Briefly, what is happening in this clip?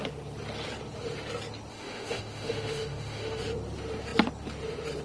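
Sewer inspection camera's push cable being fed off its reel into the line: scraping and scattered clicks over a steady low hum.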